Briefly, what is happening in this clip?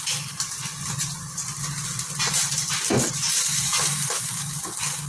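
Banana leaves crackling and sizzling as they char over a gas stove flame, scattered crackles over a steady hiss and low hum of the burner.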